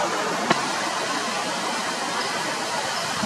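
Steady even hiss of background noise with no clear tone, and a single faint click about half a second in.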